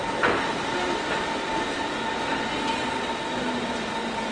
Wittenau, S-Bahn - Aufzug / elevator
18.03.2009 19:20 elevator, train arriving, footsteps
Berlin, Germany, 18 March 2009